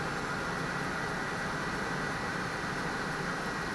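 Steady cockpit noise from an Airbus A300-600 flight simulator in simulated flight, with a faint steady high whine running under it.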